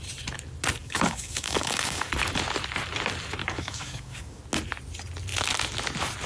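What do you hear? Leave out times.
Blocks of gym chalk (magnesium carbonate) being crushed and crumbled by hand into powder: dry crunching and crackling in irregular clusters, with softer squeezing of loose powder between.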